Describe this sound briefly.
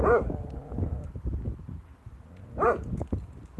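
German Shorthaired Pointer barking at its own shadow.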